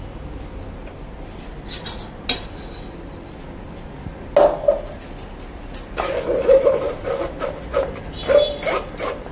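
A spoon scraping and pressing thick raw-mango paste through a stainless-steel mesh strainer, in quick scratchy strokes that begin about five and a half seconds in. A sharp knock comes a little before halfway.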